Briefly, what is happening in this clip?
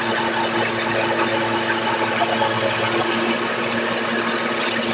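Wood lathe running with a steady motor hum while a flat chisel is held against the spinning gamari-wood stair baluster, scraping it smooth in stretches.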